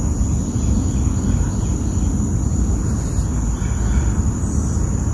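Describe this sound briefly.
Steady high-pitched insect chorus over a low, even rumble.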